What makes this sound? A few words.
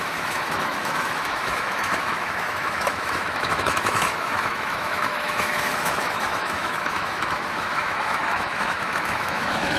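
toy train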